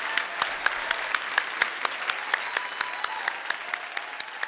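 Audience applauding, a dense round of clapping that thins out and dies down toward the end.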